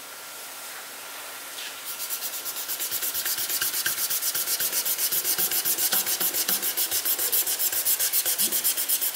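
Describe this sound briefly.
A drawing tool scribbling on paper.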